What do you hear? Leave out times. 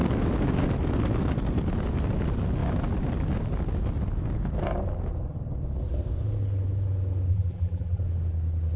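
Ford Shelby GT500's supercharged 5.2-litre V8 and exhaust under hard acceleration, its pitch rising repeatedly through the gears with short breaks at the upshifts.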